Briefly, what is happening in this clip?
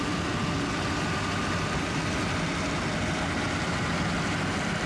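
Yanmar AW82V rice combine harvester running steadily, with a faint wavering whine that climbs slowly as the machine grows a little louder.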